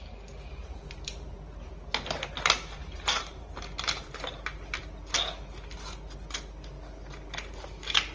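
Small plastic toy cars and a plastic ramp racetrack clicking and clattering as they are handled and set on the track, in light irregular clicks.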